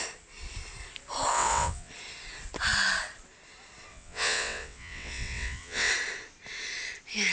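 Heavy, rhythmic breathing of a hiker out of breath from climbing a steep stepped trail, close to the microphone, with a hard breath about every second and a half.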